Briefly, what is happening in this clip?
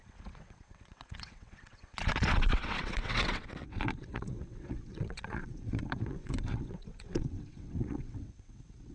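River water sloshing and splashing around a half-submerged camera, with muffled underwater rumbling.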